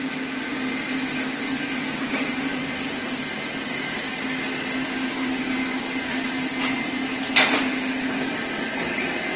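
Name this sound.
floor cleaner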